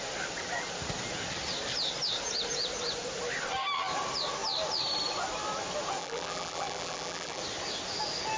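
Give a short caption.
Common cranes and other wetland birds calling: a steady run of mid-pitched calls.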